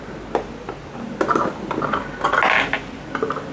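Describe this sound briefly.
Small screwdriver working the screws out of a plastic repeller housing's back cover: scattered light clicks and scrapes.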